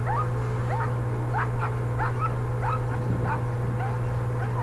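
Dog whining and yelping in short, high, rising cries, about two a second, over a steady low hum.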